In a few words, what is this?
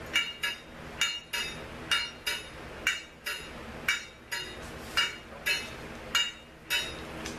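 metal clinking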